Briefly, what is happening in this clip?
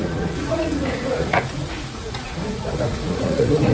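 Pork belly, mushrooms and kimchi sizzling on a tabletop grill plate, with a few sharp clicks.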